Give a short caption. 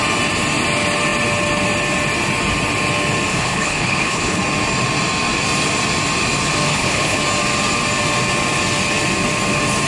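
Three-spindle pneumatic CNC router cutting a wooden board: a steady high spindle whine over the noise of the bit working the wood.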